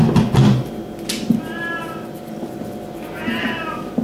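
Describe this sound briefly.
A kitten meowing again and again.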